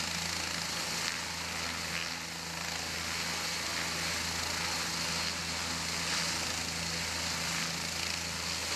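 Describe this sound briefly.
Bell 206 helicopter's turboshaft engine and main rotor running steadily on the ground: a constant low rotor hum under a loud turbine rush, holding level with no change in pitch.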